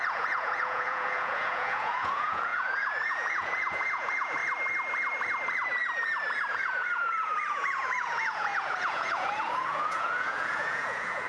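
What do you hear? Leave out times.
Fire engine siren switched on.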